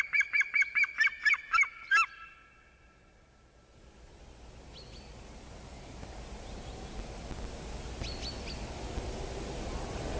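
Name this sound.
eagle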